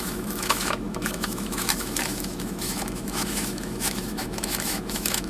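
Paper and card rustling and crinkling as the pages, writing cards and pockets of a handmade junk journal are handled and turned: soft, irregular rustles with light ticks and taps.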